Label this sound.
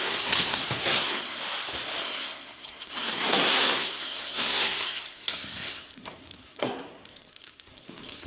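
carpet tile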